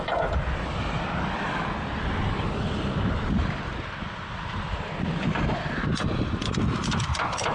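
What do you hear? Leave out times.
Wheel strap on a car-hauler trailer deck being ratcheted tight.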